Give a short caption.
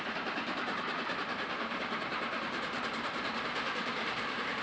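Steam locomotive 60163 Tornado, a three-cylinder Peppercorn A1 Pacific, approaching with its train under steam, growing louder as it comes.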